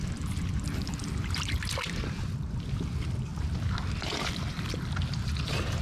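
Shallow water and mud sloshing and splashing as a hand works in a flooded mud crab hole, with short splashes about one and a half seconds in and again midway, over a steady low rumble.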